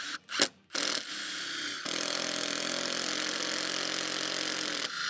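Cordless drill boring a 5/8-inch Irwin spade bit with a self-feeding screw tip into a pressure-treated pine board. A few clicks come first, then the drill starts about a second in and runs steadily as the screw tip pulls the bit down through the wood, changing in tone near the end.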